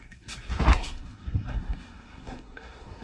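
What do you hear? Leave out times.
Footsteps walking.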